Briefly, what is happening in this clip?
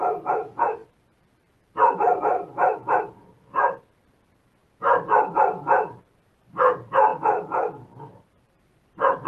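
A dog barking in quick runs of several barks each.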